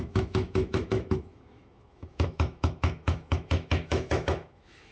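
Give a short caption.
A hammer tapping small screw anchors into drilled-out screw holes around a cargo trailer window frame.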